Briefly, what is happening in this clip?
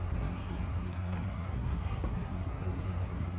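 Steady low rumbling background noise with no distinct events, of the kind heard outdoors near a city.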